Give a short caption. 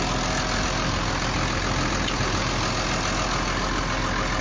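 New Holland T7030 tractor's six-cylinder diesel engine idling steadily.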